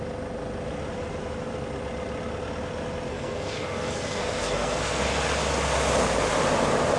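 Four-wheel drive's engine running as it climbs a muddy bush track toward the listener, growing louder from about halfway through as its tyres push through mud and water.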